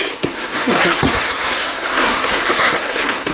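A large cardboard box being handled and turned, with scraping and rustling and a couple of sharp knocks against it about half a second and just over half a second in.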